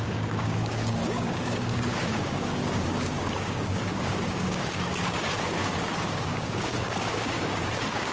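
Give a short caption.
Choppy sea water rushing and splashing against a moving boat, with wind noise and a low, steady motor hum underneath. Louder splashes surge up a few times.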